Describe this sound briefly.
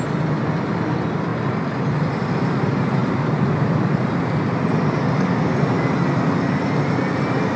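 Steady city traffic on a busy avenue: car and bus engines and tyres running together.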